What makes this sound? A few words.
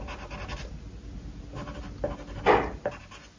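pencil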